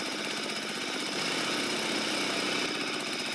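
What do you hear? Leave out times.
Single-cylinder diesel engine of a two-wheel walking tractor running steadily while the tractor drives along.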